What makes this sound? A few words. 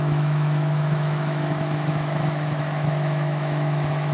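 tractor engine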